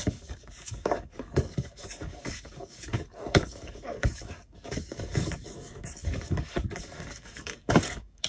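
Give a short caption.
Stiff cardboard flashcards being handled: lifted, fanned and shuffled against each other, a run of irregular rustles, scrapes and soft slaps.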